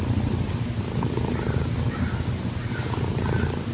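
Siamese cat purring faintly and steadily as it is stroked.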